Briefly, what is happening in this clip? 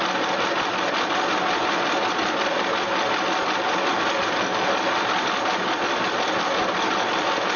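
SXA55 CNC H-beam bevelling machine running, its spindle cutter milling a bevel along the edge of a steel H-beam flange. The sound is steady and even, with a constant hum under the cutting noise.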